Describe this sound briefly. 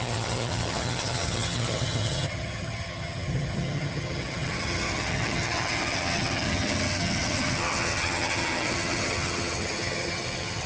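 Crop-spraying multirotor drone's propellers humming steadily as it flies. The hum shifts abruptly in pitch and loudness a few times.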